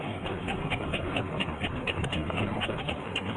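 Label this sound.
animal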